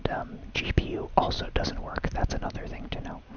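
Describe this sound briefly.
A man whispering close to the microphone in continuous, unvoiced speech, with many small clicks between the words.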